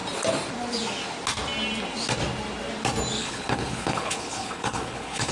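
Large butcher's knife hacking through goat meat onto a wooden chopping block: eight sharp chops, unevenly spaced, about one every two-thirds of a second.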